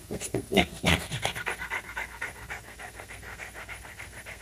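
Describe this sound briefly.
French bulldog puppy breathing hard in quick, rapid puffs as it play-wrestles a person's foot.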